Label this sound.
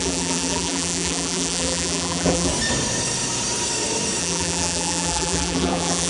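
air hiss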